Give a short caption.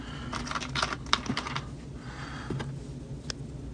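Light, scattered clicks and taps of small aluminium heatsinks and parts being handled and set down on a wooden table: a few single taps.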